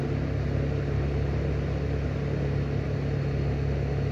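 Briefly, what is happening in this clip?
Airflow Style 3 exhaust fan running steadily with its grille off: a constant low motor hum under an even whoosh of moving air.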